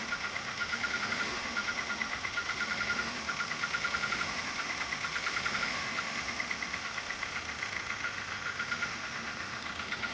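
Kia car engine idling with a rapid, even ticking and slapping noise from inside the engine. The noise is put forward as the sound of piston slap, which is heard at idle.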